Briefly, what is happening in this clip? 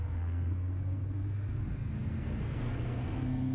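Kawasaki Z750 inline-four engine heard from the bike while riding.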